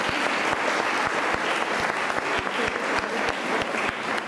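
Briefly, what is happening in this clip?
A large group of children applauding, many hands clapping at once in steady, sustained applause.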